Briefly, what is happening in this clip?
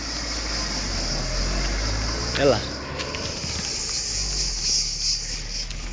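A car driving slowly past and pulling away.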